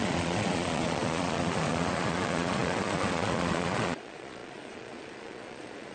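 Whitewater rapids of the Thunder River rushing over a rock ledge: a steady, loud roar of water that drops off suddenly about three and a half seconds in to a much quieter hiss.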